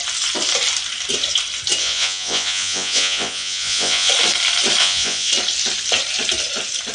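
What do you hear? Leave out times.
Chopped onions frying in oil in a steel kadhai, sizzling steadily. A spoon scrapes and taps against the pan again and again as they are stirred.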